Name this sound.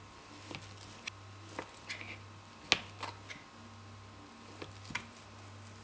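plastic packaging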